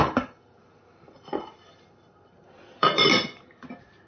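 Glazed ceramic plates clinking as they are laid over plastic mixing bowls as lids: a few separate clinks, the loudest about three seconds in, ringing briefly.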